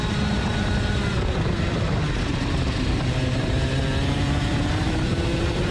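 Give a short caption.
Racing go-kart engine at full speed, heard close from onboard with wind rushing past.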